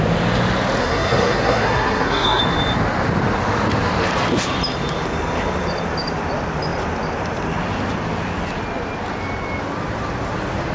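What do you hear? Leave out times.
Steady road traffic noise from cars passing on the bridge and riverside road.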